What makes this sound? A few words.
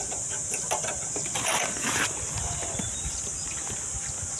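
sacks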